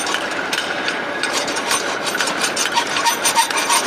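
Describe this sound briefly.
Blacksmiths' forging work on steel tongs: irregular sharp hammer clicks over rasping, scraping metalwork.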